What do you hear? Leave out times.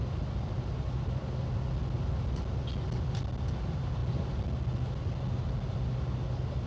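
Steady running noise inside an MCI D4505 motorcoach cruising on the highway: a low drone of engine and tyres.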